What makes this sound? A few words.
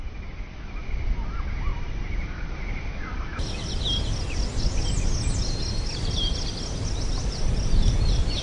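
birds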